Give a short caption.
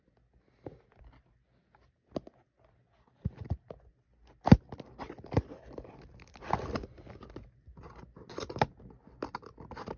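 Unboxing a small die-cast toy car by hand: cardboard box rustling and sharp clicks.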